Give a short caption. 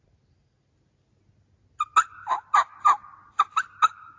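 Wild turkey yelping.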